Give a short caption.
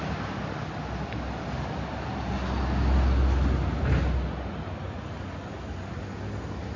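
City street traffic noise, steady throughout.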